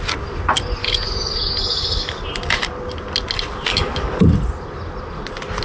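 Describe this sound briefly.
Light handling clicks and taps from a utility knife and a roll of flashing tape.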